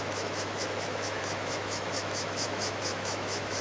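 Coloured pencil (Caran d'Ache Luminance, Sepia 10%) stroking lightly over smooth hot-pressed watercolour paper, a faint, quick scratching at about six short fur strokes a second.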